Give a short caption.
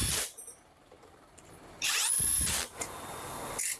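Cordless impact wrench on the cylinder-head bolts of a Mitsubishi L300 four-cylinder diesel engine.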